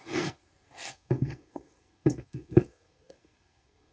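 Mouth sounds of someone tasting beer: a soft breath, then a handful of wet lip smacks and tongue clicks, the sharpest coming in a cluster a little past the middle.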